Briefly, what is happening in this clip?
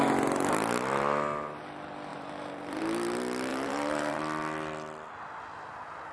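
SC 91 four-stroke glow engine of a Tucano RC model plane, swinging a three-blade propeller, running in flight over several passes.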